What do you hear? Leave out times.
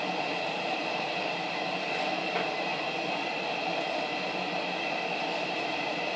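A forge runs with a steady roar throughout.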